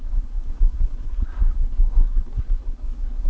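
Low steady hum with no speech, and a couple of faint ticks in the second half.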